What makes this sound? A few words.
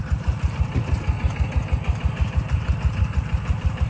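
engine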